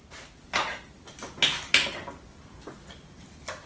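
Small tools and hardware being handled and set down on a workbench: a series of short sharp clicks and knocks, the loudest three in the first half.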